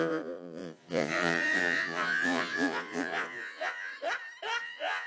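A brief rising-and-falling pitched cry, then loud, hard laughter in repeated falling bursts, which stops abruptly near the end.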